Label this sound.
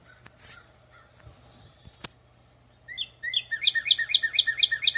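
bird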